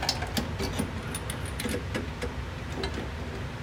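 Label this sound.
drill chuck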